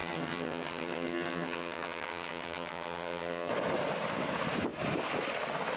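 UH-60 Black Hawk twin-turbine helicopter flying past, its main rotor and engines making a steady rushing drone that dips briefly about four and a half seconds in.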